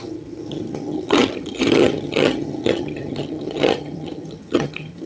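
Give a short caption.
Close-miked mouth sounds of a person eating flat rice noodles and meatballs in broth.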